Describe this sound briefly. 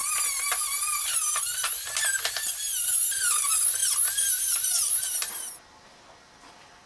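Scratchy rubbing on a metal pipe worked by hand.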